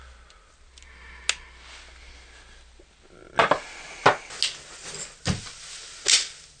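A quick run of five sharp smacks over about three seconds, unevenly spaced, the last the loudest, after a single faint click and a low hum.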